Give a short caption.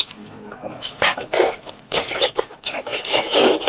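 Close-miked eating of braised lamb leg: wet mouth clicks and chewing.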